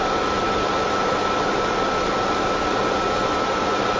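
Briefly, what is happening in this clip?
Steady background hiss with a faint thin steady tone running through it; no other sound.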